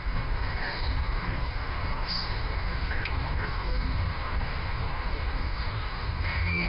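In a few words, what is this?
bird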